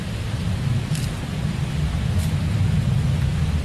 大富村, Guangfu Township - Small village
Birdsong, Traffic Sound, Next to farmland, The sound of distant aircraft, Small village
Zoom H2n MS+ XY